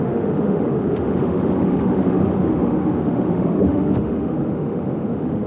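Steady road and engine noise inside a moving car's cabin, with a few faint clicks.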